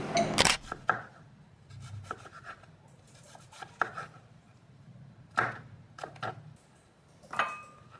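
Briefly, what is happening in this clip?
Kitchen knife cutting onion on a plastic cutting board, each stroke a sharp crunching knock.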